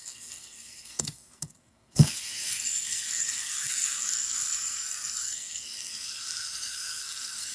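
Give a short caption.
Fidget spinner clicking a few times as it is handled.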